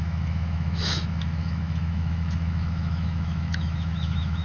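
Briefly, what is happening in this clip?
Steady low engine drone, a motor running at an even speed.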